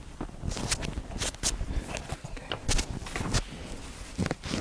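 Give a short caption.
Clip-on lavalier microphone being handled and clipped onto cloth, picking up its own handling noise.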